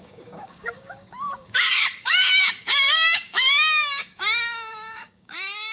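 Husky puppy howling: faint squeaks for about two seconds, then six short, loud howls in quick succession, the last one rising steadily in pitch.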